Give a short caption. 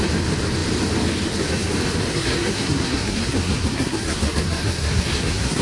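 Coal train hopper cars rolling past close by: the steady running noise of steel wheels on the rails.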